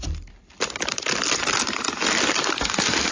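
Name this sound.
snack bag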